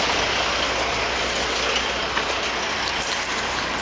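Heavy dump truck driving past, a steady engine rumble under continuous road noise.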